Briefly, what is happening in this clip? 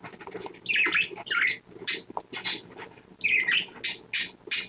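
Budgerigar chicks chirping.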